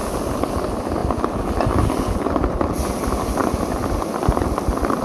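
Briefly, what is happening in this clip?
Steak sizzling and spitting in a hot frying pan, a steady crackling hiss.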